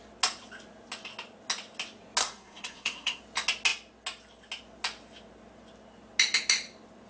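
A utensil clinking and tapping against a bowl and plate while food is served onto a dish: irregular short, sharp clicks, with a quick cluster of them near the end.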